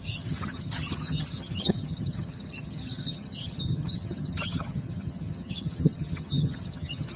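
Outdoor pond-side ambience: a steady high-pitched insect drone, low wind rumble on the microphone, and scattered short faint chirps and ticks.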